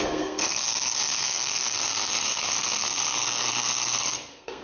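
Flux-core wire-feed welder (Harbor Freight Titanium Flux 125 running .035 wire) welding quarter-inch steel plate near its maximum output: the arc strikes about half a second in and sizzles steadily. It cuts off suddenly near the end, when the load trips the welder's 20-amp breaker.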